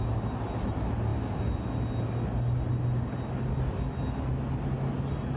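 Steady street traffic from cars passing on a multi-lane road, with a low engine hum underneath.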